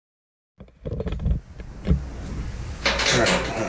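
After a brief silence, hand-tool handling on the dryer's sheet-metal back panel: a nut driver and screws clicking and knocking against the metal cabinet, with a low steady hum under it. A man's voice starts about three seconds in.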